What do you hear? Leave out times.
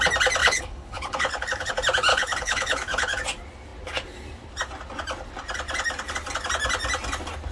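A Dremel rotary tool with a nylon-bristle brush running at about 30,000 RPM against the rubber surface of a small VCR roller, spinning it fast.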